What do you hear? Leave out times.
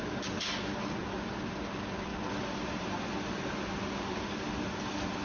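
Flatbread-bakery machinery, a dough roller and a conveyor oven, running with a steady mechanical hum.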